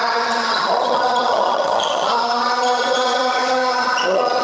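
Volleyball rally in a sports hall: many voices shouting and cheering together, with sharp hits of the ball about one and a half seconds in and again near the end.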